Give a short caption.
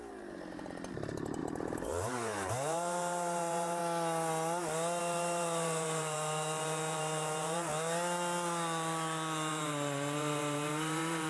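Two-stroke chainsaw running at high revs as it cuts into the trunk of a large rain tree, its pitch sagging and recovering with the load of the cut.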